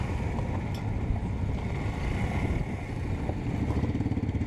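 Motorcycle engine running steadily at low road speed, heard close up as a dense low rumble of rapid, even firing pulses.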